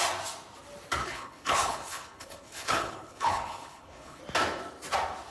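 Steel trowel burnishing a lime-putty Venetian plaster wall: a run of short rasping strokes, about two a second, with a faint metallic ring in each stroke.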